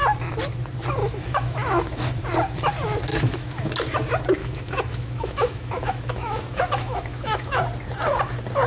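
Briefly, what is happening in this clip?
Newborn puppies nursing on their mother dog: a continual patter of faint squeaks, little whimpers and suckling clicks as they squirm for a teat.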